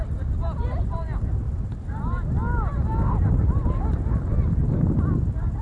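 Wind buffeting the microphone in a steady low rumble. Over it come many short distant calls, each rising and then falling in pitch.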